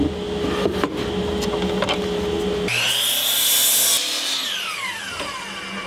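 Knocks and clicks as a board is handled on a miter saw table. Halfway through, the saw's motor whines up to speed and the blade cuts through a pressure-treated pine 1x4. The blade then winds down with a falling whine.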